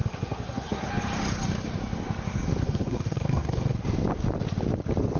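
Motorcycle engine running at low road speed as the bike slows down, a steady rapid low pulsing of the exhaust with road and wind noise.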